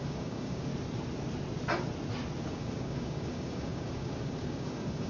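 Steady low room hum in a quiet classroom, with a single sharp click about one and a half seconds in.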